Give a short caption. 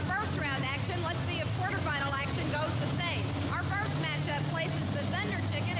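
Steady low drone of monster truck engines running in the arena, under a woman speaking into a microphone.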